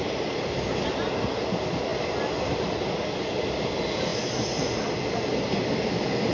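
Running noise of a DMU train at speed, heard from its open doorway: a steady rumble of wheels on rail mixed with rushing wind. A faint high whine joins in about three and a half seconds in.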